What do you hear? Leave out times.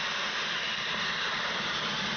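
Oxy-fuel cutting torch on a Victor DC2400 duplicator hissing steadily as its cutting oxygen jet burns through 4-inch-thick metal plate.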